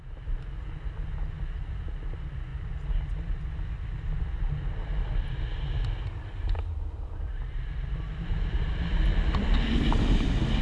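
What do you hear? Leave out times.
Wind rushing over the microphone in flight, a heavy low buffeting with a whistling tone that rises and falls several times.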